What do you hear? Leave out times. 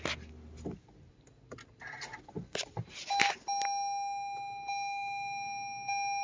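Toyota RAV4 Prime's dashboard warning chime sounding as the car is powered on.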